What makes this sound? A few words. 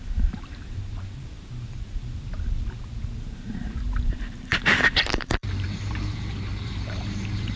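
fish splash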